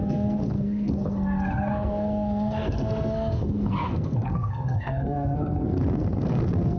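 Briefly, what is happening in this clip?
Car engine revving hard at high rpm, pitch rising as it accelerates and dropping when the throttle eases, with tires squealing as the car is pushed through the corners.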